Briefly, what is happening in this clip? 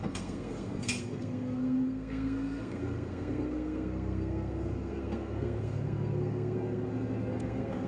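Heisei Chikuho Railway diesel railcar gathering speed, heard from inside the cabin: the engine and transmission whine rise steadily in pitch while a low rumble from the running gear builds.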